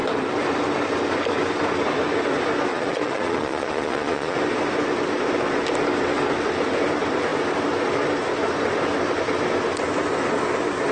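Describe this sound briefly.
Supermax G-2238 engine lathe running, a steady mechanical whir from its drive and gearing, with a few sharp clicks scattered through it.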